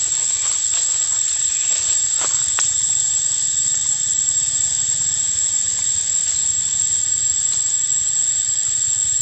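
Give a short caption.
A steady, high-pitched drone of forest insects.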